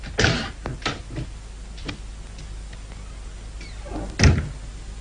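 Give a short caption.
A door being opened and shut.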